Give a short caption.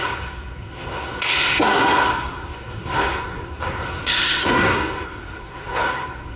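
Taekwondo poomsae (Taegeuk 7) performed solo.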